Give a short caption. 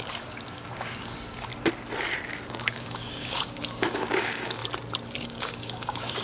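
Water splashing and sloshing as young alligators move through a shallow pool.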